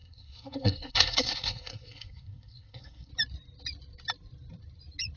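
An adult common myna comes into the wooden nest box with a loud burst of scratching and rustling against the wood and nest material about half a second in. Several short, high peeps follow from the birds at the nest.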